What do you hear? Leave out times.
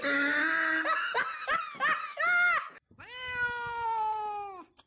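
A person laughing hard in quick bursts.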